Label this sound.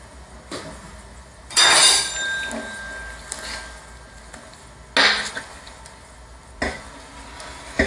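spatula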